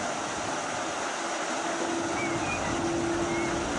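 Airbus A330 jet engines idling while the airliner taxis: a steady rush with a low hum that strengthens about two seconds in.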